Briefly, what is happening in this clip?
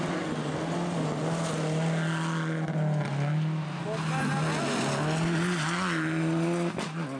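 Rally cars on a gravel stage, three in turn, their engines revving hard and falling back repeatedly through gear changes and corners.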